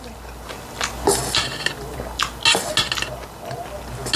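Metal spoon scraping and clinking in a stainless steel bowl of bibimbap, in several short strokes with pauses between, along with chewing.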